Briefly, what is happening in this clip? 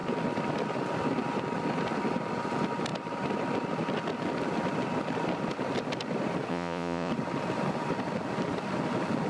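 Outboard motor on a speeding motorboat running steadily, with a faint steady whine over a rush of wind on the microphone and churning wake water.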